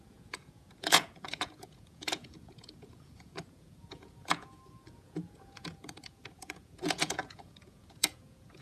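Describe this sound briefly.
Irregular clicks and light knocks of the small plastic parts of a Hexbug BattleBots Witch Doctor toy robot being handled and pressed together on a table.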